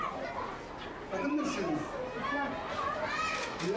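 Several children's voices talking and calling out over one another.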